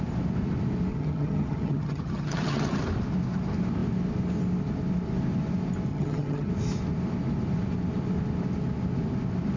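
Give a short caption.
Cabin noise of an Airbus A350-900 taxiing: a steady low rumble from its Rolls-Royce Trent XWB engines at taxi power and the rolling airframe, with a faint steady hum on top.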